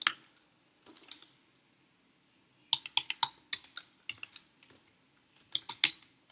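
Computer keyboard being typed on in short bursts: faint separate key clicks in small runs with pauses of near silence between.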